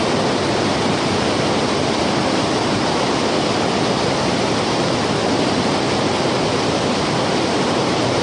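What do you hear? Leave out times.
Fast-flowing river water rushing over and between boulders in a shallow rocky riverbed: a loud, steady rushing.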